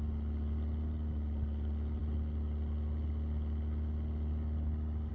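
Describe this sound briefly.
Longtail boat engine running steadily under way, a constant deep drone that holds its pitch throughout.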